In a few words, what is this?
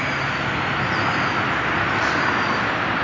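monorail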